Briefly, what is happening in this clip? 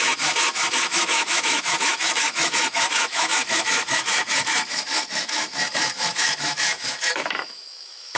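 Hand saw cutting wood in quick, even strokes.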